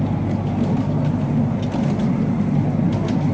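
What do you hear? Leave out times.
Engine of the miniature railway locomotive Alan Keef No. 54 "Densil" running steadily under load while hauling the train, heard from a passenger carriage, with scattered short clicks from the moving train.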